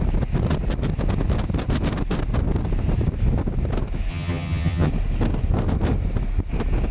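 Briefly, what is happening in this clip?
Strong wind blowing over the microphone on a container ship's open deck. It makes a loud, continuous rushing noise with constant uneven buffeting, described as noisy.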